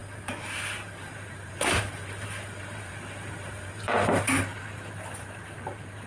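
Kitchen clatter from a frying pan and plastic spatula being handled on a glass hob: one knock about one and a half seconds in, then a quick rattle of three or four clicks about four seconds in, over a faint steady hum.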